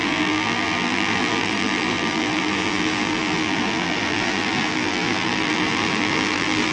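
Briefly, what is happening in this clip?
Diesel engine of a Gradall truck-mounted excavator running close by.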